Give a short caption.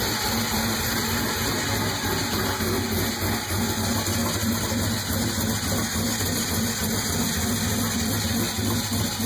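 Twin-turbo Ford Mustang 4.6-litre two-valve V8 with MMR Stage 3 turbo cams idling steadily, its exhaust note pulsing rapidly and unevenly.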